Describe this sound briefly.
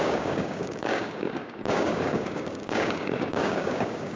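Weco Shock Attack 35-shot firework battery firing.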